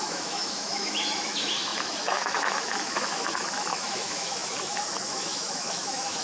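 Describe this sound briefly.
Forest ambience.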